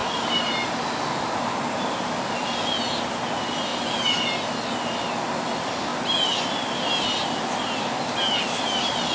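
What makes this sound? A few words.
bird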